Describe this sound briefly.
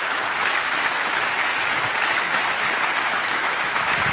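A large audience applauding, dense steady clapping.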